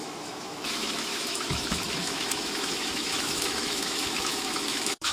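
Breaded kushikatsu skewers deep-frying in a pan of hot oil, a steady dense sizzle with fine crackling that starts about a second in.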